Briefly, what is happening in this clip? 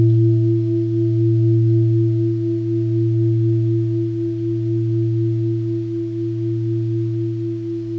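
A singing bowl ringing out after being struck.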